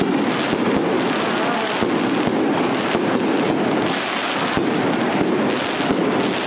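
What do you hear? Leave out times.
Fireworks display: a loud, dense, unbroken barrage of shells bursting.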